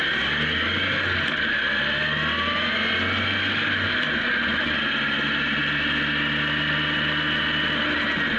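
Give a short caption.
Honda CB750K's air-cooled inline-four engine running as the bike is ridden along, heard from the machine itself.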